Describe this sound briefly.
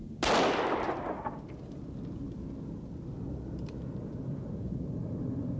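Revolver shots fired single action.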